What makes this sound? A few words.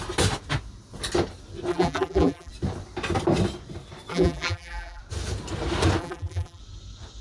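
objects handled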